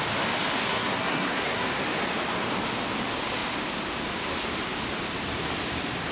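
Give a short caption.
Upper tier of the Tatzelwurm Waterfall pouring down a rock face into its gorge: a steady, unbroken rush of falling water.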